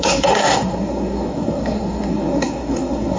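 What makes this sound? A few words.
spoon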